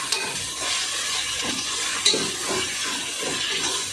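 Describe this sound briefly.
Chopped tomatoes and onions sizzling in hot oil in a heavy metal kadai while a metal spatula stirs them, sautéing them down with salt.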